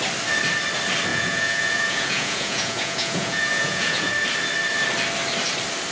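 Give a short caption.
Woodworking panel machinery running in a factory: a steady loud hiss with a constant hum.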